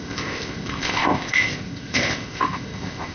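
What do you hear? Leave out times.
Wet mud being packed and patted by hand around a bamboo pipe on top of a metal oil tin.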